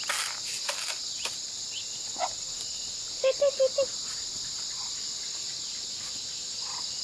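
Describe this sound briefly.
Steady high-pitched insect chorus, with Muscovy ducks calling now and then over it.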